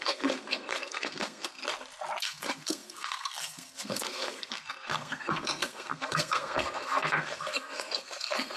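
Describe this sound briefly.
Close-miked chewing and wet mouth sounds of a person eating, a dense run of small clicks and squishes, with occasional light taps of chopsticks.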